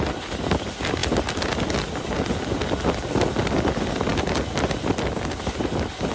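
Moving train running at speed: wheels clattering with irregular knocks over the rails, and wind buffeting the microphone.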